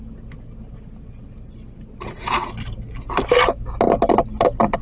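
A run of irregular, close crackling and scraping noises that starts about two seconds in and grows louder, with several sharp loud scrapes near the end.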